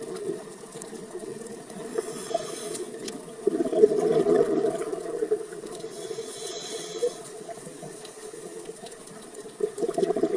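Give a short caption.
Scuba diver breathing through a regulator, heard underwater: a short hiss on each inhale.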